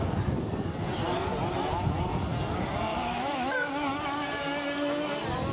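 Several 1/8-scale nitro RC buggy engines whining, their pitches rising and falling as the buggies accelerate and back off around the track.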